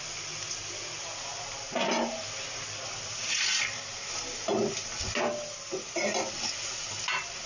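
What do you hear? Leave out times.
Potato chips sizzling in hot oil in a wok, refried on high heat to make them crisp.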